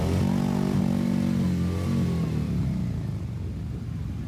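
A motorcycle engine revved: its pitch climbs, holds for about two seconds, then drops away, over the low rumble of other motorcycles idling.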